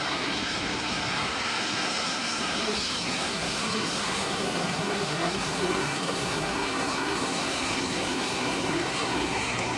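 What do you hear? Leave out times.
Jet engines of a four-engined Boeing 747-400 on final approach, gear down, passing overhead.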